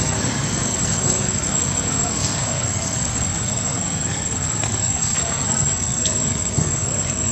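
Insects droning steadily at one high pitch, with a few faint scattered ticks over a low steady background hum.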